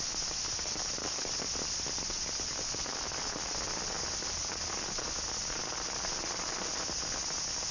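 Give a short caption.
Steady rain ambience during a walk: a constant high hiss with many small drip-like ticks, and footsteps underneath.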